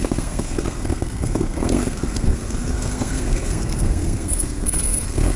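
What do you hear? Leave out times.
Trials motorcycle engine running at low revs, its pitch rising and falling with the throttle, with frequent short clicks and knocks as the bike rides a rough rut.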